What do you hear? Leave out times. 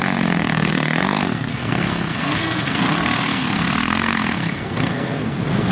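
Dirt bike engine revving up and falling back again and again.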